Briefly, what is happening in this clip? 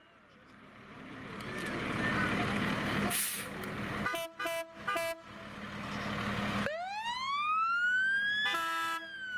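Emergency vehicle sirens from a fire engine and an ambulance driving past.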